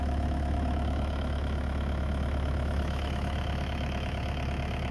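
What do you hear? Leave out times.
Kubota four-cylinder diesel engine of a Bobcat 331G mini excavator idling steadily, heard up close at the open engine bay.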